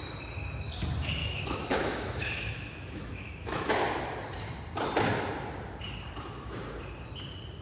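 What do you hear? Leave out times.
Squash rally.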